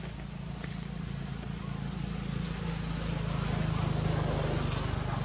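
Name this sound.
vehicle engine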